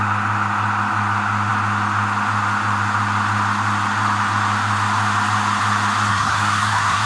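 Steady machine hum with an even hiss of water: a glass edge-grinding machine running under its coolant spray.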